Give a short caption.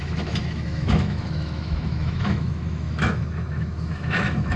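Tata Hitachi excavator's diesel engine running steadily.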